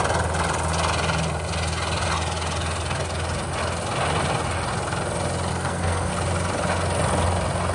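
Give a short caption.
Tracked whole-tree wood chipper running under load: a steady low diesel drone under a dense grinding of wood as its grapple feeds a tree trunk into the chipping disc.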